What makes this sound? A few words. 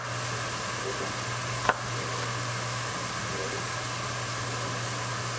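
frying bacon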